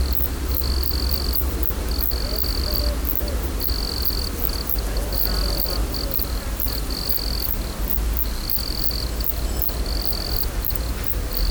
Lombron, France - Crickets
On a corner of the Lombron farm, small criquets are singing quietly. This is a peaceful evening in the farm.
14 August 2017